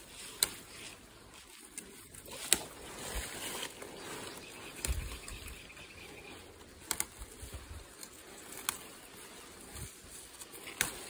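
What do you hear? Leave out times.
Fresh green tea shoots being snapped off the bush by hand.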